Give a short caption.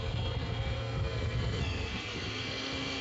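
Corded electric snow blower running steadily, its motor whining as it throws snow.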